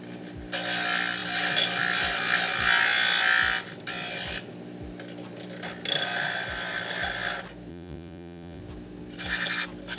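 Lotus 6-inch, 1/3-horsepower bench grinder running with a steady motor hum while a small piece of steel angle bar, held in pliers, is pressed against the grinding wheel. It gives loud rasping grinding in several passes, the first starting about half a second in and lasting about three seconds, with shorter passes near the end.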